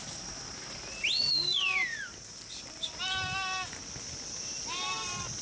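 A flock of goats and sheep bleating: two wavering bleats about three and four and a half seconds in. A louder high call sweeps up and then down about a second in, over a steady high hiss.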